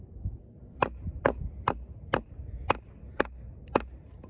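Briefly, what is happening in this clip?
Fixed-blade knife with a 420HC steel blade chopping into a hard piece of wood, working through a knot.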